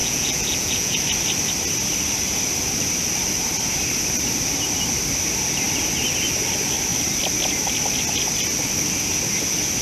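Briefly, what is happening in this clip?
Steady high-pitched insect chorus outdoors, with a few short bird chirps.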